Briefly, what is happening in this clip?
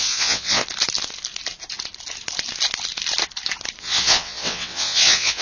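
A plastic wrapper is peeled and torn off a lollipop by hand.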